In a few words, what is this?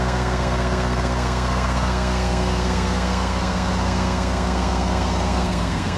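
diesel generator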